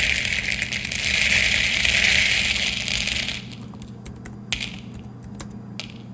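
A dense, high-pitched jingling rattle lasting about three and a half seconds, then a few scattered clicks; a held tone comes in just before the end.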